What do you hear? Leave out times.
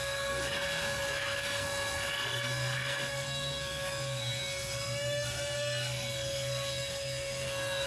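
Farasla cordless handheld car vacuum running with its crevice nozzle, a steady high motor whine, with the nozzle rubbing and scraping over seat fabric and the rubber floor mat now and then.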